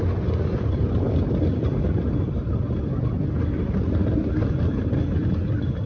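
A motor vehicle running steadily, a continuous low engine drone and rumble.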